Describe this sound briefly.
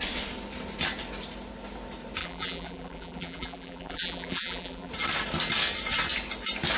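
Popcorn kernels popping in hot oil in a stainless steel pot under a glass lid.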